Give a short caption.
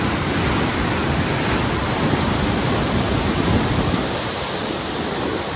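Rushing water.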